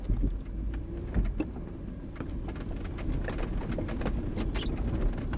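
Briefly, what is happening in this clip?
Plow truck's engine running under load, its pitch rising and falling as it pushes and backs against heavy wet snow, with scattered clicks and knocks throughout.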